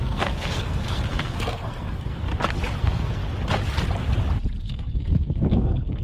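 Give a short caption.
Wind noise on the microphone over choppy lake water, with waves slapping and splashing against the hull of a Bergans Ally folding canoe pushing into a headwind.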